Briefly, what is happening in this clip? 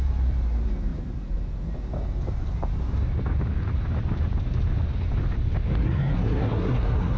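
Wind buffeting an outside-mounted camera's microphone over the low rumble of a 2003 Subaru Forester driving down a snow-covered dirt road, with scattered knocks from the rough surface.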